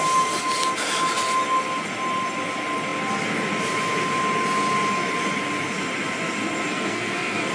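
Automatic car wash working over the car, heard from inside the cabin: spinning cloth brushes and water spray beat against the body and windows in a steady wash of noise, with a few sharp knocks, including some about half a second in.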